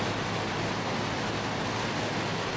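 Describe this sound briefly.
Flash-flood torrent of muddy water rushing and churning, a steady noise of fast water.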